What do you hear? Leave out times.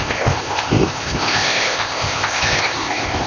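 Motorcycle engine running steadily under road noise, with wind buffeting the microphone on the move.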